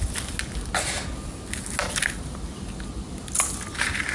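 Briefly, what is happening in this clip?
A few crisp snips or cracks of plant material being cut.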